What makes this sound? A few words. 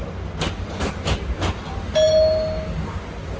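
doorbell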